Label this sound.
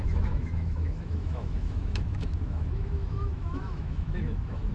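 aerial tramway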